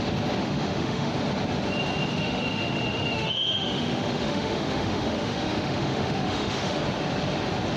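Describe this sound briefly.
Bangkok BTS Skytrain train standing at the platform, its equipment giving off a steady hum.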